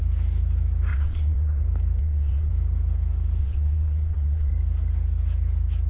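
A steady low rumble with an even level, and a few faint, short, soft sounds above it.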